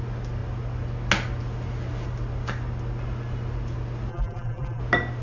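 A few sharp clinks of a plastic spatula against a glass mixing bowl, the loudest about a second in, over a steady low hum.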